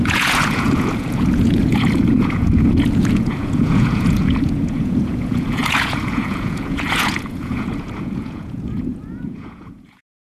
microphones on the ground of lakeshore: small omni and geophone with spike...